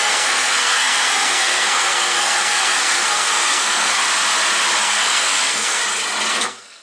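Corded reciprocating saw cutting through a plastic fender flare on a pickup, running steadily at full speed. About six seconds in it stops suddenly and the motor winds down.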